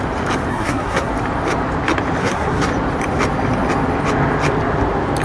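A person biting into and chewing a crunchy Grillo's Sweet and Spicy pickle slice: scattered small crunching clicks, over a steady low background rumble.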